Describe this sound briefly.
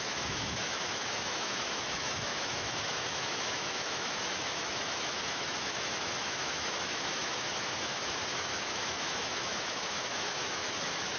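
Loud steady roar of a waterfall, Florence Falls, pouring without a break.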